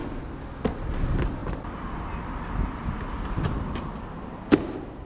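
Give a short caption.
Steady outdoor street noise with a few scattered sharp knocks.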